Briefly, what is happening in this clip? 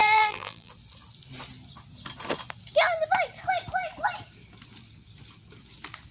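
Rumbling and knocks from a bicycle being ridden, picked up by a phone held at the handlebars.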